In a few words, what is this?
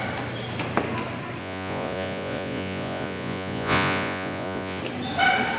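wind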